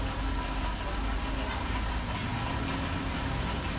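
Steady low engine rumble of road traffic, with a vehicle running nearby, continuous and without clear speech over it.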